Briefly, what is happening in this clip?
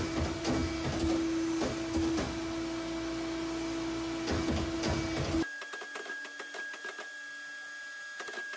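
Ironworker's notcher running with a steady motor hum, with a series of short sharp clunks as the notching blade bites off small pieces of aluminum sheet.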